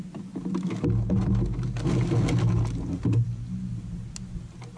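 Bow-mounted electric trolling motor (Minn Kota Ultrex) running with a low steady hum, with scattered clicks and knocks of tackle being handled on the boat deck.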